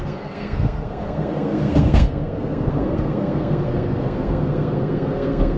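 RV bathroom door pushed open by hand: a rumbling as it moves, with one sharp knock about two seconds in.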